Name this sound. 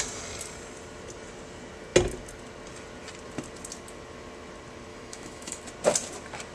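stand mixer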